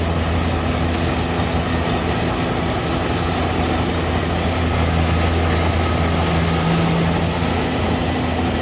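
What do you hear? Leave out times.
Kubota combine harvester's diesel engine running steadily while harvesting: a low, even engine drone with a broad mechanical clatter over it.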